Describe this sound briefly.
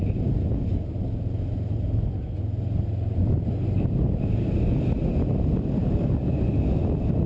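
Kawasaki motorcycle on the move, its engine running under a dense rush of wind noise on the helmet-mounted camera's microphone.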